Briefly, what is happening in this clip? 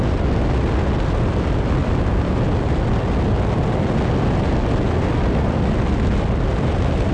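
Wind and road noise from a moving vehicle, buffeting the camera microphone.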